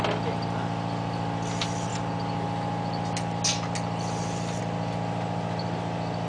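Boat's engine running with a steady, even hum, a few short sharp clicks over it, the loudest about three and a half seconds in.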